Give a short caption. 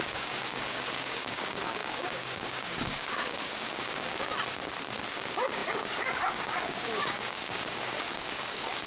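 Steady rain, a dense patter of drops.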